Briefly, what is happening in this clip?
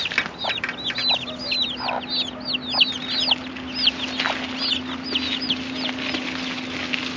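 A flock of chicks peeping rapidly and continuously, with a brown hen giving low clucks now and then.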